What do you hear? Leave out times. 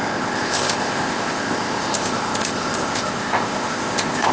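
Scattered light clicks and scrapes as a plastic screw cap is turned and handled on an amber glass reagent bottle, over a steady background hiss with a faint high whine.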